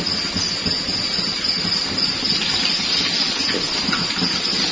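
Hot oil sizzling steadily around gulab jamun frying in a wok, a fine even crackle.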